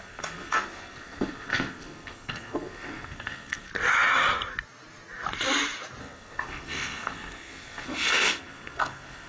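A dog eating food held up to its mouth by hand: small wet clicks of chewing and licking, with two louder breathy sniffs or snorts about four seconds apart.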